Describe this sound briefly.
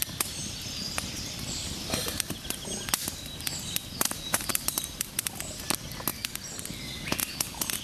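Wood campfire crackling with many sharp snaps, with birds calling in the background.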